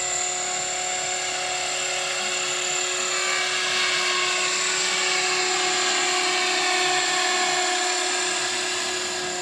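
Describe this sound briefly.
Mikado Logo 400 electric RC helicopter in flight: a steady high-pitched whine from its motor and rotors that swells and fades gently as it moves across the sky, with slow sweeping, phasing changes in tone.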